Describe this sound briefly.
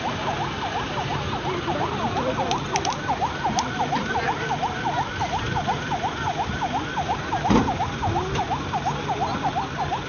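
Vehicle siren on a rapid yelp.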